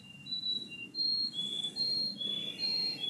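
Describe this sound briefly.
Canary singing.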